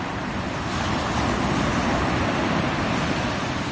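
Surf washing onto a sandy beach: a steady rush of breaking waves that swells about a second in and eases near the end, with some wind on the microphone.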